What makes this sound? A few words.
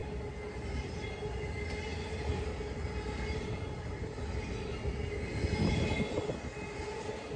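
freight train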